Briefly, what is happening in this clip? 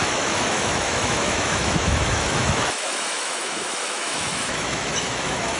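Overflowing Misa river floodwater rushing through the streets, a loud steady rush, with wind buffeting the microphone.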